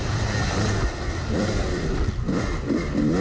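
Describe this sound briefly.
Yamaha YZ250 two-stroke single-cylinder dirt bike engine under hard riding: revs climb and drop again and again as the rider works the throttle and gears.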